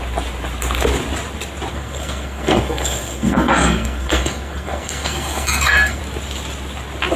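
Oil palm fruit bunches being speared with a long spiked pole and hoisted onto a loaded truck: a few scattered sharp knocks and thuds, with one louder, rougher sound a little past halfway.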